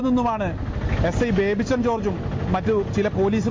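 A man talking in Malayalam, with a vehicle engine running in the background under his voice.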